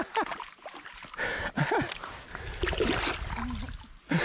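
Water splashing as a largemouth bass is lifted thrashing from the shallows at the water's edge, with short wordless shouts that rise and fall near the start, about two seconds in and again near the end.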